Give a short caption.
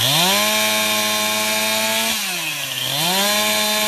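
STIHL MS 271 Farm Boss two-stroke chainsaw cutting into a log at full throttle with a freshly sharpened chain.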